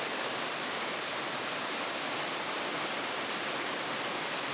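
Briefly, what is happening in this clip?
Waterfall on the Chagrin River pouring steadily. Its rush of falling water is an even, unbroken hiss, mostly high with little deep rumble.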